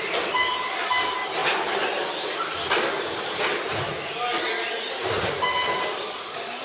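A pack of Traxxas Slash RC short-course trucks running on a carpet track: motor whine and tyre noise, with a few sharp knocks as trucks hit the track boards or land.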